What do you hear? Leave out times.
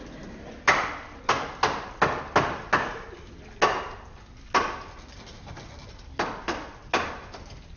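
Sharp knocking, about eighteen knocks in irregular runs: a quick run of five or six, two single knocks, three more.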